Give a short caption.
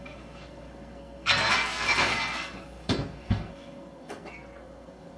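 Oven door opened and a tray of glass meal-prep dishes slid in.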